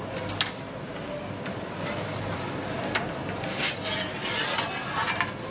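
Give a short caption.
Scattered sharp metallic clinks and scrapes over a steady low hum.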